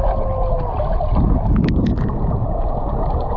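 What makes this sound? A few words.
water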